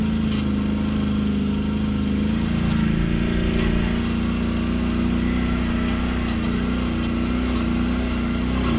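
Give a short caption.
Single-cylinder-style ATV engine running at a steady trail-riding throttle.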